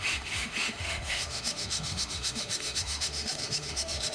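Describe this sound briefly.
Hand saw cutting into a log.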